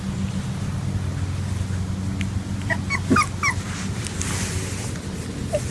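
Two-week-old Labrador puppies giving faint, short squeaks and whimpers. There is a quick cluster of them about two and a half seconds in, and a couple more near the end.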